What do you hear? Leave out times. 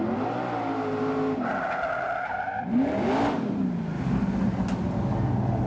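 Engine of a fire drill team's motorized racing rig, run hard with its pitch climbing and dropping in a series of surges.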